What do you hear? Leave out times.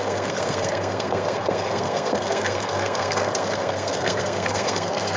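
Creamy spinach and tomato sauce simmering and bubbling in a stainless steel frying pan while a wooden spoon stirs it.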